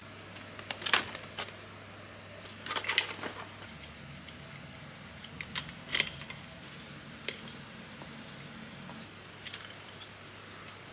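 Metal parts of a spring-balanced swing-arm desk lamp clinking and clacking as they are handled and fitted together: scattered sharp knocks, some in quick little clusters, over a faint steady hum.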